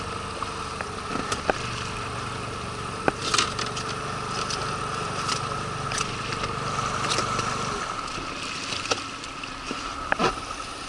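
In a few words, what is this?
boat motor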